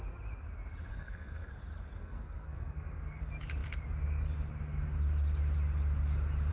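Three diesel-electric locomotives running light and approaching from a distance: a low engine rumble and hum that grows louder from about halfway through. A pair of short clicks about three and a half seconds in.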